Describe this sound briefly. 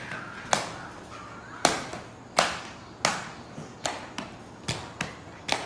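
Inline skates knocking down on concrete with each short step.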